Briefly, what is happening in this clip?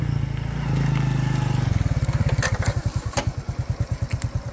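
Small motorbike engine running.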